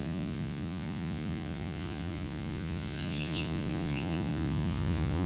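Steady low hum of a motor vehicle's engine, growing louder near the end, with a few brief high chirps a little past the middle.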